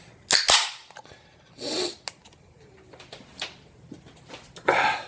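Pull tab of a 16-ounce aluminium beer can being opened: two sharp snaps close together about half a second in as the seal breaks.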